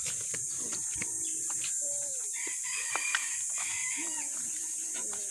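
Roosters and chickens calling: several short crows and clucks that bend up and down in pitch, over a steady high-pitched hiss.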